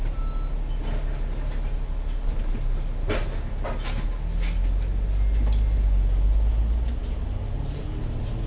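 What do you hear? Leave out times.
Double-decker bus under way, heard from the upper deck.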